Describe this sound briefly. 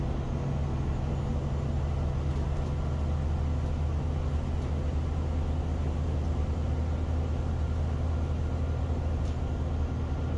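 Scania bus engine running hard under load, heard from inside the passenger cabin as a deep, steady drone.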